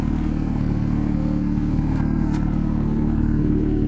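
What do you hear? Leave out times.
Seat Leon Cupra's 2.0 TFSI turbocharged four-cylinder idling steadily through an exhaust with the rear silencer (backbox) removed, a deep, even drone.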